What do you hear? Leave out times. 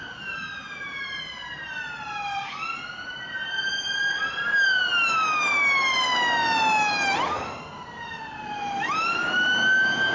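Emergency vehicle sirens.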